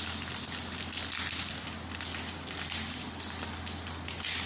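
Foil Pokémon booster pack wrapper crinkling and tearing as it is pulled open by hand, a run of sharp crackles.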